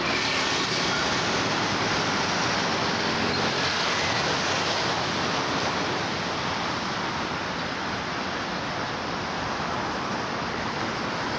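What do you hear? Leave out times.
Road traffic going by: a continuous hiss of passing vehicles, with several swelling as they pass close.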